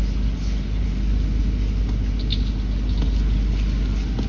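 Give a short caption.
Steady low rumble of wind buffeting the microphone.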